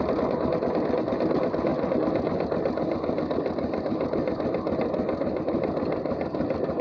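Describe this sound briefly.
4-inch scale McLaren steam traction engine running as it is driven, a steady fast mechanical clatter and chuff from its motion and exhaust. A few sharp knocks stand out now and then.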